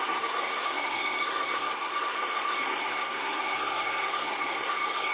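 Graco 495 ST Max II PC Pro airless paint sprayer running on its low flush setting, with a steady whine over a hiss, as it primes the leftover paint out of the hopper back into the tin.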